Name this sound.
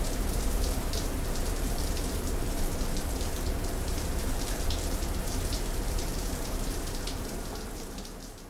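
rain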